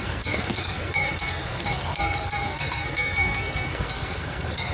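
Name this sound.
bell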